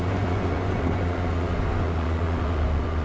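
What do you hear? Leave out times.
Can-Am X3 side-by-side driving steadily along a gravel road, its engine note drifting gently up and down over tyre and wind noise.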